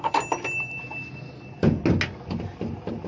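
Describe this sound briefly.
Scattered clicks and clatters of hands working metal tools and fittings on an electric water heater.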